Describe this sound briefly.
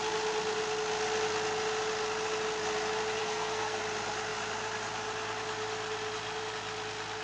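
Fiat 640 tractor's four-cylinder diesel engine running steadily while it pulls a disc harrow, fading away gradually as the tractor drives off across the field.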